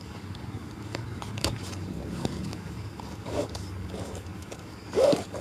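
Cobbler's handwork on a shoe: a few light taps and clicks, then short scraping strokes, the loudest near the end, over a steady low hum.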